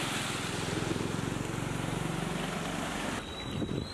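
A motor engine running steadily with a low pulsing hum, under a loud rushing noise. It stops abruptly about three and a half seconds in, leaving quieter background sound with faint voices.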